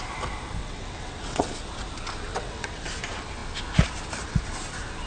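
Hands handling and pressing a sheet of paper onto a paint-covered work table: a few light taps, then two dull thumps near the end.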